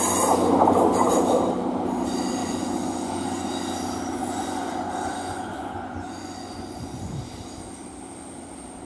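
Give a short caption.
Class 153 single-car diesel multiple unit pulling away and receding, its underfloor Cummins diesel engine running.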